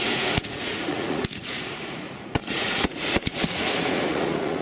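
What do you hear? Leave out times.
500-gram fireworks cake, World Class Fireworks' 'Great American Celebration', firing.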